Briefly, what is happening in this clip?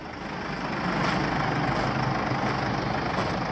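Mercedes-Benz Sprinter 313 CDI's 2.1-litre four-cylinder diesel idling steadily.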